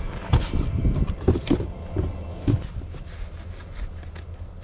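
A cardboard box and the gear in it being handled and rummaged through: irregular knocks, scrapes and rustles, busiest in the first three seconds and sparser after.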